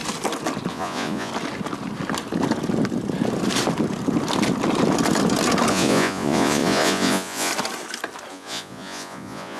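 Irregular crunching, knocking and rattling over a rough rumble: the noise of moving along a rough track, picked up by a camera worn on the chest. It grows louder a little past the middle and eases off near the end.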